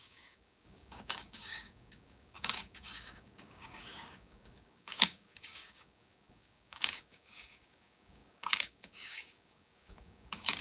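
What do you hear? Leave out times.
Thin painted paint-test strips being set down one by one on a work sheet.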